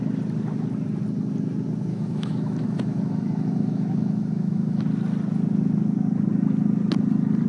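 Steady low drone aboard a MacGregor 26M sailboat under sail, growing slightly louder in the second half, with a few faint ticks.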